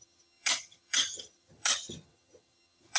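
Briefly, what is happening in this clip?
Hand tools striking a stony pile.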